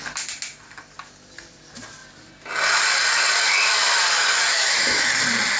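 A power drill's chuck clicking as it is hand-tightened on a pen-barrel trimming bit, then the drill running free with no load for about three and a half seconds before it spins down.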